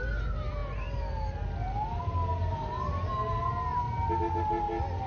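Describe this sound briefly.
Sirens wailing, two slow rising-and-falling tones overlapping and crossing each other, over a steady low rumble.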